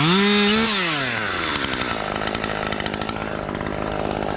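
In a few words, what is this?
chainsaw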